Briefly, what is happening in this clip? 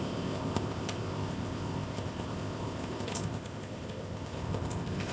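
Interior noise of a Wright Gemini 2 double-decker bus on the move: steady engine drone and road rumble.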